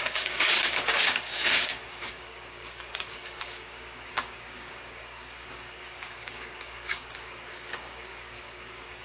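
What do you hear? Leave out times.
Scissors cutting paper, with paper being rustled and handled on a tabletop.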